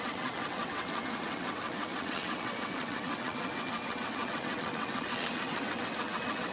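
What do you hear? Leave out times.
Bell Boeing V-22 Osprey tiltrotor running on the ground, its two Rolls-Royce AE 1107C turboshaft engines and proprotors turning: a loud, steady turbine whine over rotor noise.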